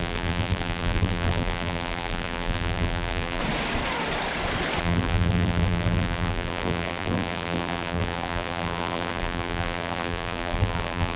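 Wind buffeting the camera microphone in irregular gusts, over a steady rushing hiss of outdoor air and water.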